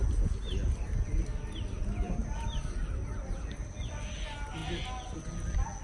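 Small birds chirping in short, repeated falling calls over a steady low rumble, with a faint steady high tone running underneath.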